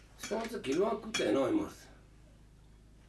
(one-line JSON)
{"title": "Kotayk, Arménie - Sharing yogurt in the yurt", "date": "2018-09-05 09:15:00", "description": "While walking near the volcanoes, some farmers went to see us and said : come into the tent during a few minutes. They are extremely poor, but welcomed us, and gave a very strong yogurt called tan, and the coffee called sourj. This recording is the time we spent in the tent. It's the simple sound of their life in mountains.", "latitude": "40.39", "longitude": "44.92", "altitude": "2699", "timezone": "Asia/Yerevan"}